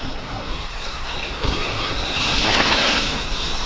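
Mountain bike ridden fast down a dirt trail: tyres rolling over the dirt and wind rushing over the microphone. A thump comes about one and a half seconds in, and the rush grows loudest near the three-second mark.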